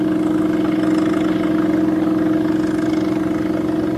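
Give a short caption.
Steady low drone of a ship's diesel machinery: a constant pitched hum that does not change in pitch or level.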